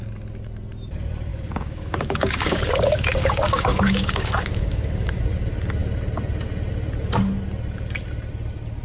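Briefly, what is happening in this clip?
Car engine idling while a tyre rolls over and crushes a plastic toy tank.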